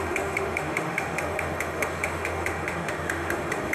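Rapid, even mechanical ticking, about five ticks a second, over a low steady hum.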